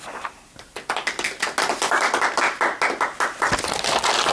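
A small audience applauding: dense, irregular clapping that starts about a second in and grows louder.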